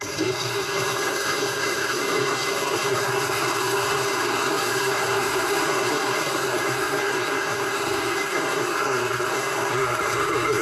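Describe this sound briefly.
DR MILLS DM-7452 electric blade coffee grinder running with a steady whine as it grinds coffee beans, held on by pressing down on its lid.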